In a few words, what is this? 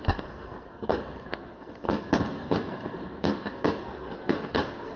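fireworks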